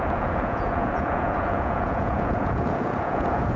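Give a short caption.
Jet airliner engines running loud and steady: a broad rushing noise with a constant mid-pitched whine.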